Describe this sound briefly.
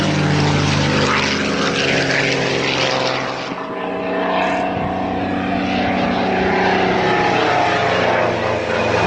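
Pilatus P-3 trainer's piston engine and propeller running through a display pass, the pitch sliding up and down as it passes.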